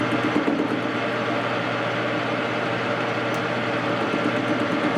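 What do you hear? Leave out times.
Metal lathe running steadily, its cutting tool hand-fed into an old spur gear turning on a mandrel.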